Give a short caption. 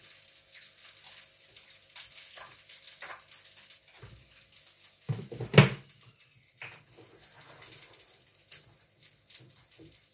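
Foil wrapper of a bouillon cube crinkling faintly as it is unwrapped by hand.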